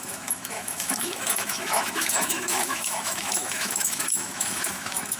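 Dogs close by making faint vocal sounds amid scattered small clicks and scuffs, with one short sharp sound a little over four seconds in.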